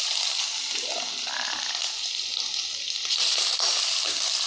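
Cubes of raw liver frying in hot oil just after going into the pan: a steady sizzle with fine crackles, growing louder about three seconds in.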